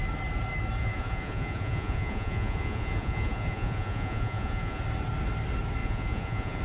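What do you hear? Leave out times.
Same Argon 80 tractor's diesel engine running steadily, with a steady high-pitched whine over it.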